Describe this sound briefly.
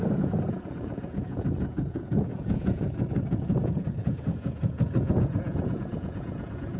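Fishing boat's engine running steadily at low speed, an even rapid chugging throughout.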